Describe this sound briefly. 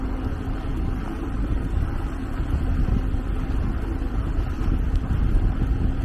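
Wind buffeting the microphone of a handlebar-mounted camera on a moving bicycle.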